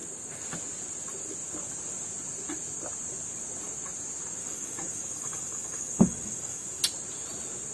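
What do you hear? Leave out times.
Steady, high-pitched insect chorus from the surrounding forest, with a few scattered clinks of spoons on plates and pots.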